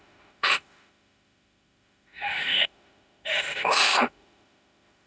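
A woman crying, with short, sharp sniffs and nose-blowing into a cloth, four bursts in all, the last one the longest and loudest.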